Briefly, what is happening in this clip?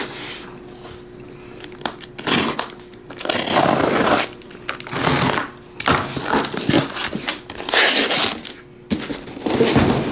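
A cardboard shipping case being unpacked by hand: irregular tearing, rustling and scraping of cardboard and packing tape, with thunks as boxes of trading cards are lifted out and set down on the table. A faint steady hum runs underneath.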